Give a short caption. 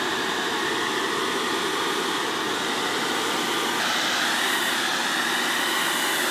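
Hair dryer running steadily, blowing fluid acrylic paint across a canvas.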